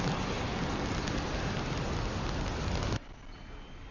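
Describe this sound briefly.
Audio played as the sounds of Jupiter.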